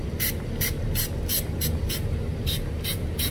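Hand pump spray bottle spritzing a fine mist in quick repeated squirts, about three a second, each a short hiss.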